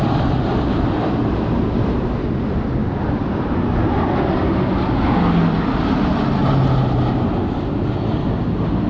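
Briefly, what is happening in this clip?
Low-flying four-engine turboprop transport plane passing overhead.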